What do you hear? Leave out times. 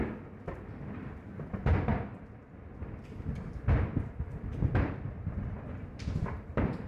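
Aerial fireworks shells bursting in a display.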